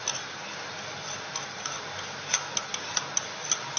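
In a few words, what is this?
spoon and bowl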